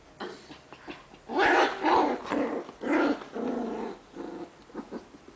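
Puppies growling in play while tugging at a rug together, in a run of short rough growls from about one and a half seconds in.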